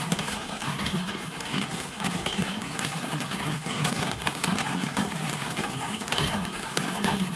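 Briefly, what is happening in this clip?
Steady rain falling on a car, a dense patter of drops striking the body.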